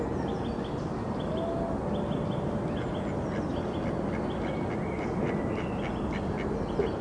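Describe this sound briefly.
Ducks quacking on a small lake in a long run of quick repeated calls, over a steady outdoor hiss. Songbirds chirp faintly throughout.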